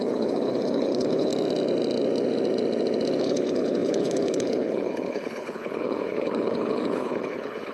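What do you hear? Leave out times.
Vaterra Ascender radio-controlled rock crawler running with a steady engine-like drone while it crawls over a boulder.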